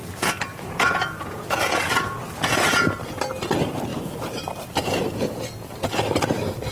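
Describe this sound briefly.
A steel shovel and gloved hands working soil into hollow concrete retaining-wall blocks: irregular knocks, thuds and scrapes.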